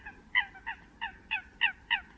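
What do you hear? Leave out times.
Eurasian coots calling.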